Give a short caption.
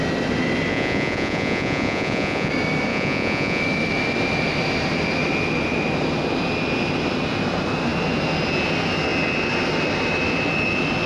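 Pratt & Whitney JT8D-219 turbofan on a McDonnell Douglas MD-83 spooling up during engine start.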